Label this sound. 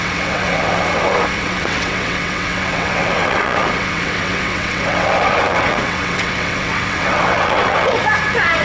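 breathing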